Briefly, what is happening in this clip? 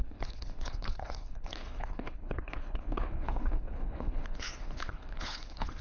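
Close-miked eating sounds: biting and chewing with many quick, sharp wet mouth clicks. In the later part the food being chewed is spicy gluten strips (latiao).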